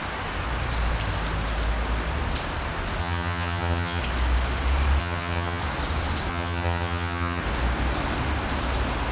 Maribor, Vodnikov Trg, market - rain on monday afternoon